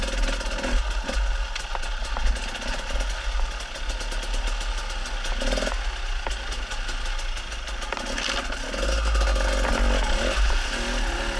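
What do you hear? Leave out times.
Enduro dirt bike engine revving up and down as it climbs a rocky creek bed, with sharp knocks and clatter from rocks and running water underfoot.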